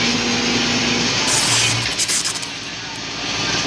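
Fire engine running at a house fire: a steady engine hum under a loud, noisy wash, with a brief louder hiss about one and a half seconds in.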